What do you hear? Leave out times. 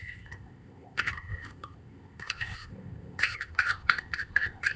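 A metal spoon scraping and clinking against a glass jar and a ceramic plate as a thick spread is scooped out and smeared.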